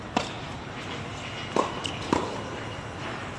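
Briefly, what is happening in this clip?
Tennis ball hit by rackets and bouncing on a hard court during a rally.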